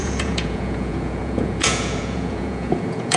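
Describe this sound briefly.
KitchenAid tilt-head stand mixer's motor running at speed as the wire whisk beats whipping cream.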